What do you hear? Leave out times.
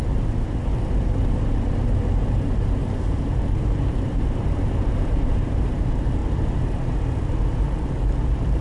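A car driving slowly, heard from inside the cabin: a steady low rumble of engine and road noise.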